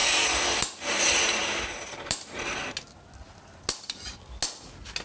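Hammer blows on a red-hot leaf-spring axe head held in tongs on a steel post anvil: four sharp, unevenly spaced strikes. A steady hiss runs under the first two seconds, and the sound cuts off suddenly just before the end.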